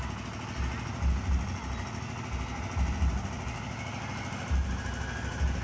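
Wind buffeting a phone's microphone: a steady rumbling hiss with irregular low thumps.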